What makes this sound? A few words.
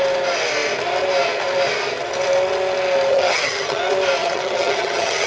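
coin bank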